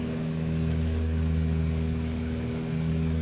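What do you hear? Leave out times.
Small propeller airplane's engine and propeller droning steadily, heard from inside the cabin, the low hum wavering in a slow, regular rise and fall.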